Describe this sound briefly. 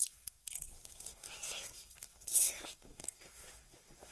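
Close-miked eating: wet chewing, lip smacks and sucking as meat and creamy garlic parmesan sauce are eaten off a chicken drumstick bone, full of small crackly mouth clicks.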